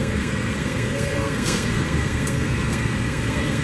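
Steady low machine hum with a thin constant whine over it, and a few faint metallic clicks as a wrench works the nuts on the wiper basket's top hub.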